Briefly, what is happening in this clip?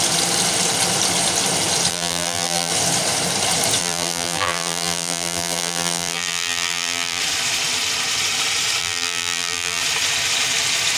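Rump steak sizzling in oil in a non-stick frying pan, a steady frying hiss.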